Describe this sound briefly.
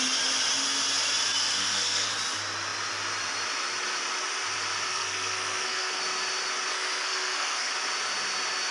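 Homemade table saw, a circular saw mounted under a wooden table, running steadily with a whine.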